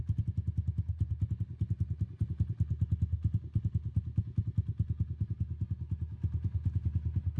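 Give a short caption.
Neptune 125 motorcycle running through an Akrapovic slip-on muffler, idling with a fast, even exhaust beat.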